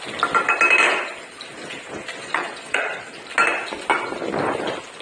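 Stainless steel bowl clinking and clattering as it is handled, with several knocks spread through, a couple of them ringing briefly.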